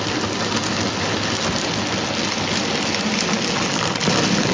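N gauge model train, a Class 47 diesel hauling coaches, running along the track: a steady faint rumble and rattle of the small wheels on the rails, with light clicks.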